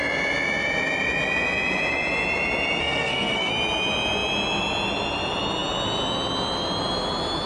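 A slowly rising tone with several overtones, climbing steadily in pitch over a low rushing noise bed: a soundtrack drone.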